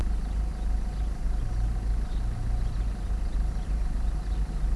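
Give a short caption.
Low, steady outdoor rumble of road traffic, with a car's engine running nearby.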